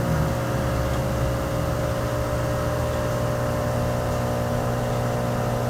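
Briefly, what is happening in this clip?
Steady, low electrical hum made up of several fixed tones over a faint hiss.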